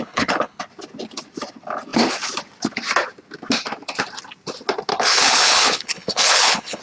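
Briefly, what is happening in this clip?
Cardboard keyboard box being opened by hand: tabs and flaps clicking and crackling.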